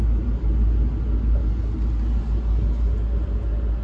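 Steady low rumble of an ICE train running, heard from inside the carriage.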